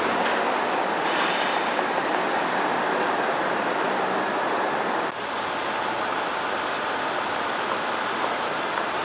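City street traffic noise: a steady, dense wash of passing vehicles, dipping slightly about five seconds in.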